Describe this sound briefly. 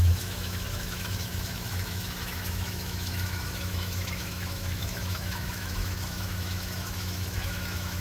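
Aquarium pump or filter running steadily, a low mains hum under a constant trickle of moving water.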